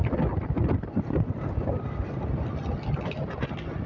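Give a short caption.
Motorcycle ride on the open road: wind buffeting the microphone over the motorcycle's running engine, a steady loud rush.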